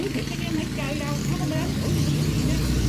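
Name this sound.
vehicle engine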